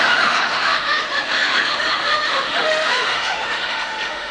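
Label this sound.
laughter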